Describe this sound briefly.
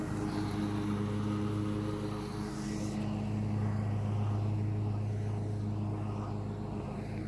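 Engine of a Cub Cadet RZT S zero-turn riding mower, running steadily at a constant speed as the mower drives across the grass.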